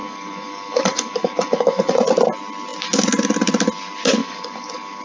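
Computer keyboard typing in two bursts of quick keystrokes, starting about a second in and about three seconds in, then one louder single keystroke just after four seconds.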